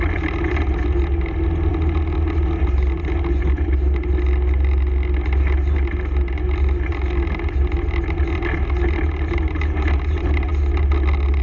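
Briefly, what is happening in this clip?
Honda ATV engine running steadily as the four-wheeler rides along a rocky dirt trail, with a constant low rumble and no marked revving.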